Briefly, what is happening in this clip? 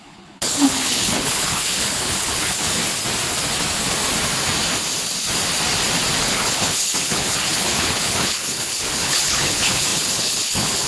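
A 3000 W fiber laser cutter cutting metal tube: a loud, steady hiss of the assist gas jet blowing through the cut.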